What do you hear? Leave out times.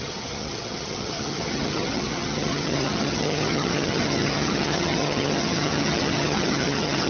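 Mountain stream rushing over rocks, a steady noise of running water.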